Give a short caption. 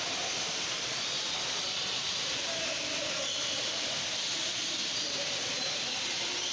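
Steady, loud rushing hiss of the aviary's ambience, with faint short high-pitched calls over it now and then.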